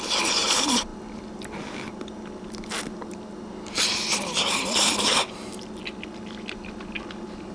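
A person slurping spicy instant ramen noodles: two hissing slurps, one right at the start and a longer one about four seconds in, with soft chewing and mouth clicks between.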